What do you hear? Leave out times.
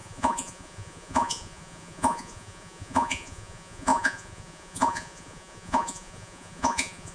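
Tap dripping.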